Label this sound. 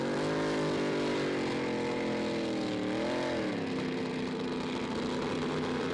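race boat engine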